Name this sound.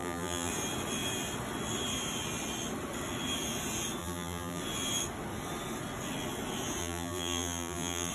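leather machine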